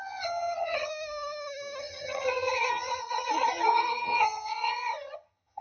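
French bulldog howling: one long drawn-out call of about five seconds that slowly sinks in pitch, then a short break and a second howl starting near the end.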